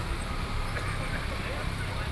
Sec., Zhongshan Rd., 宜蘭市中山里 - walking on the Road
Various shops voices, Traffic Sound, walking on the Road
Sony PCM D50+ Soundman OKM II